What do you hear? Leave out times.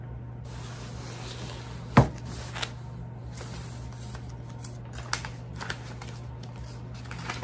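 Small handling sounds of desk work: scattered light taps, clicks and rustles.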